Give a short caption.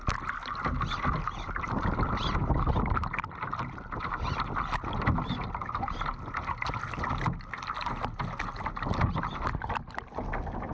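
Water rushing and splashing along the hull and over the deck of a radio-controlled Laser model yacht heeled hard in strong wind and chop, with wind buffeting the onboard microphone. A steady high whine runs underneath.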